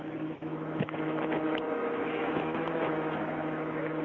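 An open telephone line on hold, carrying a restaurant's background: a steady low hum with a sharp click about a second in.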